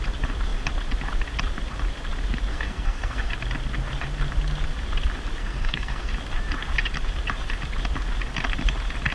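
Running shoes of a pack of runners slapping on a tarmac road, many quick irregular footfalls, over a steady low rumble.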